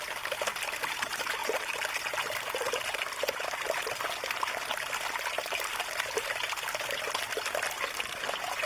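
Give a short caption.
Mountain valley stream flowing: a steady rush of water with fine trickling and splashing, unchanging throughout.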